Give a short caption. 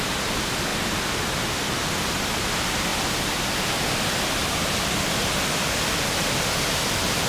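Athabasca Falls, the Athabasca River plunging into its gorge, heard up close: a loud, steady, unbroken rush of falling and churning water.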